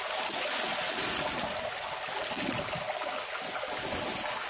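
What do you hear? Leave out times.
Rustling and crackling in dry leaf litter and brush.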